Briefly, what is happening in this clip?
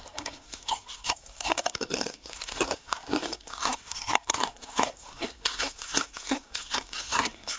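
Carbonated ice being bitten and chewed close to a microphone: a dense, unbroken run of sharp crunches and crackles.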